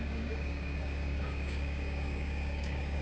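Steady, unchanging low rumble with a faint, thin high-pitched whine over it.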